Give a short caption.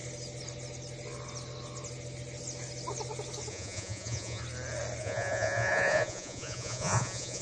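Animal calls over a steady low hum.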